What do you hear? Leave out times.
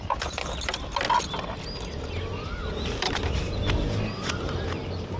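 Outdoor ambience: birds chirping on and off over a low, steady rumble, with a few sharp clicks and rattles.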